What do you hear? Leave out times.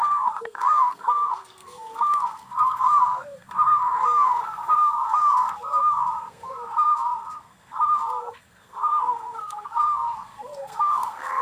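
Zebra doves (perkutut) singing.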